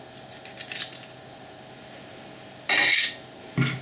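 Small plastic parts of the GigaPan button pusher being handled: faint clicks about a second in, then one louder, brief clatter about three seconds in.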